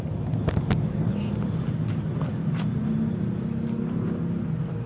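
Close mouth sounds of eating: a few sharp lip-smacking clicks, mostly in the first three seconds, over a steady low background hum.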